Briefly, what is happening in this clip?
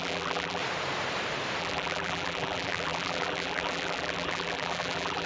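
Steady rushing hiss of water streaming past a moving boat, even throughout with no single sound standing out.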